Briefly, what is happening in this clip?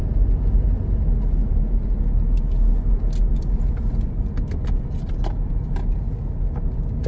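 Steady low rumble of a car driving along, engine and road noise heard from inside the cabin.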